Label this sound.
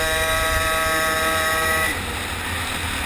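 motorized bicycle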